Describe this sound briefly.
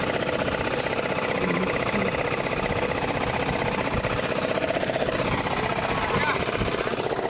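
A diesel engine on a fishing boat running with a fast, steady chugging, with the crew's voices calling over it.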